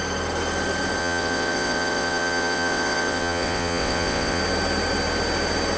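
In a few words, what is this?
CNC lathe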